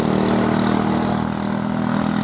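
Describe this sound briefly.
Heavy container truck's diesel engine running hard under load on a steep climb.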